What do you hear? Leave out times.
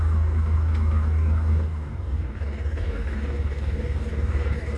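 Carraro 6.100-4 tractor's three-cylinder engine idling steadily, which the owner believes is a Deutz.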